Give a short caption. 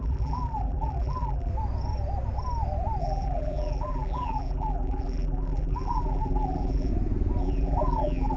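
Outdoor wildlife ambience: birds calling over and over in short, rising-and-falling phrases.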